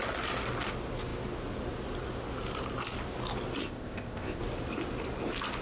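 A person chewing a mouthful of crinkle-cut French fries close to the microphone: quiet wet mouth sounds with scattered small crunches and clicks. Near the end a fork clicks against the plastic salad bowl.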